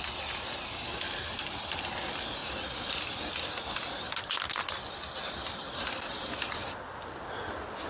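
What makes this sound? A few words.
spray can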